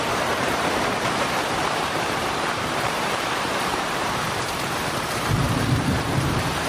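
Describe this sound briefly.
Heavy downpour pelting a tent canopy and the gravel ground, a dense, steady hiss.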